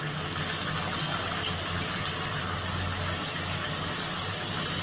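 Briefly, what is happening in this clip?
Spiced water for a fish curry boiling in a wok on a gas burner: steady bubbling.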